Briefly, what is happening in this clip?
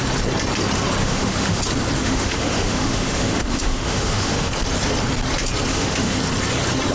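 Steady rushing of strong wind and water around a small fishing boat, with scattered light clicks and knocks.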